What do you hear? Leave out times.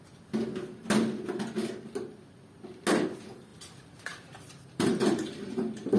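Plastic contactor modules being handled and clipped onto a metal DIN rail in a switchboard: a series of irregular clicks and knocks, with short quiet stretches and one sharper click late on.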